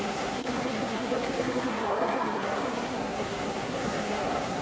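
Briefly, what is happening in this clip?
Fertilizer production line machinery running.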